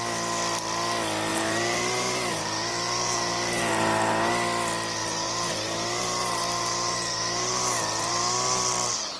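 Line trimmer running at full speed cutting through wiry nettles, its pitch dipping briefly a few times as the line takes the load. It is switched off about eight and a half seconds in and winds down.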